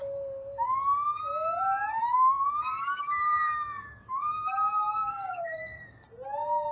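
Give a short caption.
White-handed (lar) gibbons singing: a string of long whooping calls that glide upward in pitch, often two voices at once.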